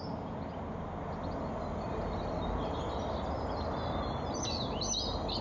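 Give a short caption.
Small birds chirping and singing faintly over a steady background hiss.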